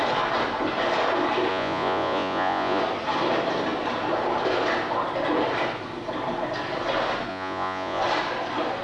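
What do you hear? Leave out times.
Water splashing and sloshing as laundry is washed by hand in shallow lake water. The sound comes in uneven swells.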